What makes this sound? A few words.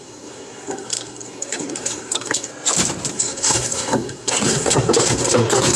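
clutch pedal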